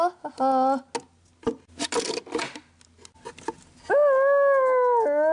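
A child's voice making wordless sounds for a toy character: two short high calls, a breathy hiss, then a long high held cry that drops in pitch near the end.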